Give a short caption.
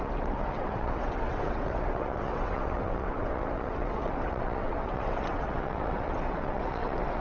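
River water flowing steadily, an even rushing noise with no breaks.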